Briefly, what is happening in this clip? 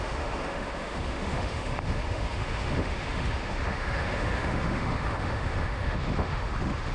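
Steady wind buffeting the microphone, mixed with tyres rolling over a loose gravel track, as an RFN Rally Pro electric dirt bike rides along.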